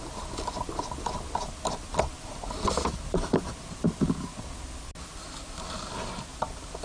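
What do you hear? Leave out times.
Screwdriver working the case screws out of an Alcor exhaust gas temperature gauge: scattered small clicks, ticks and scrapes, with a few louder knocks.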